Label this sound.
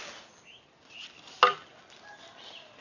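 plastic sheet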